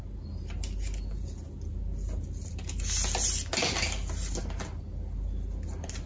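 Insulated wire being wound around a plastic pipe coil former by hand: rustling and scraping as the wire is pulled through, with a louder scrape a little after two and a half seconds in and a sharp click about three and a half seconds in.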